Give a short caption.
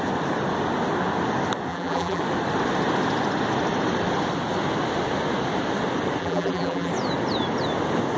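Ocean surf breaking and washing up a sandy beach: a steady rushing noise.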